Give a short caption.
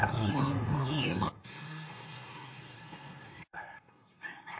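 A hammer taps nails into a small wooden frame in quick repeated blows.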